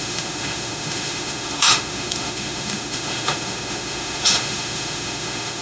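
Vegetables stir-frying in a skillet, stirred with a wooden spatula: a faint steady sizzle, with a sharp knock about one and a half seconds in and a softer one about four seconds in.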